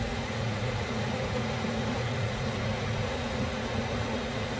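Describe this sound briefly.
Magic Bullet personal blender motor running steadily, blending a thick smoothie.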